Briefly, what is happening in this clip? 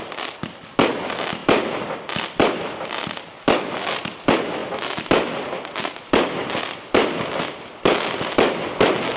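Aerial firework shells bursting in a rapid, continuous barrage.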